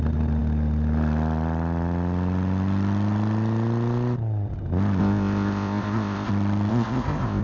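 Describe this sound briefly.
Austin-Healey Bugeye Sprite's 1275 cc A-series four-cylinder engine pulling the car on the road.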